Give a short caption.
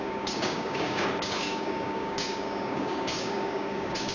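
Factory machinery running.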